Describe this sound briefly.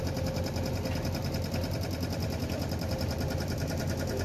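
JCB 3DX backhoe loader's diesel engine running steadily while the backhoe digs.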